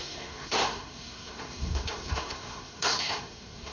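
Perforated steel skimmer ladle stirring and scraping potato-and-pea stuffing around a black kadhai as it is roasted, with two sharper scrapes, about a second in and near the end.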